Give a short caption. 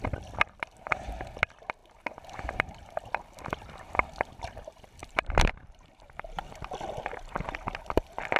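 Water sloshing and gurgling as heard underwater through a GoPro's waterproof housing, a muffled rushing that swells and fades, with many sharp clicks and a few louder knocks.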